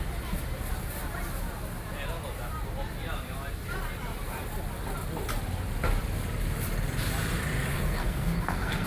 Jǐngměi St, Wenshan District - Traditional markets